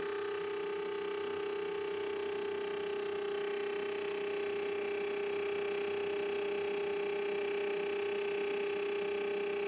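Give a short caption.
3536 900 kV brushless outrunner motor spinning an 8x6 three-blade propeller at low throttle, giving a steady electric whine.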